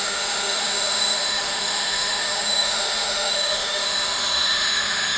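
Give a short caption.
Roban EC130 800-size electric scale RC helicopter hovering at a 1,000 RPM head speed. Its motor and rotors make a steady high-pitched whine.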